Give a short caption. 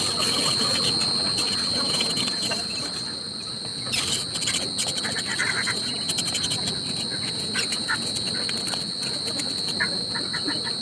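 Bamboo cane being split and shaved into thin strips: irregular cracks, clicks and scraping, in clusters with pauses between. Under it a steady high-pitched insect buzz.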